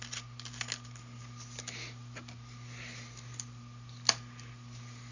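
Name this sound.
hum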